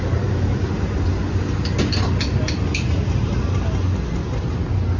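Steady low street rumble, with a quick run of about five ringing clinks of dishes and tableware about two seconds in.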